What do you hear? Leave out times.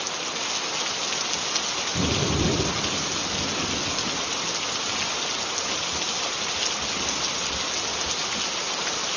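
Steady rain falling.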